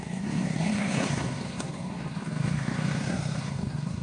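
Bajaj Pulsar motorcycle's single-cylinder engine revving up and down as the bike is ridden and swung around on grass, with a sharp click about two seconds in.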